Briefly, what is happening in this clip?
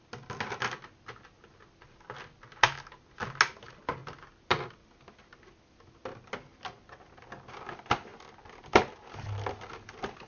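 Thin clear plastic packaging trays being handled and pulled apart: irregular crinkling, clicking and tapping of the plastic.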